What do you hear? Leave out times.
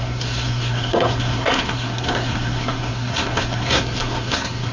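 Irregular light taps and clicks as thin beeswax strips are handled and pressed into the grooves of wooden hive top bars, over a steady low hum.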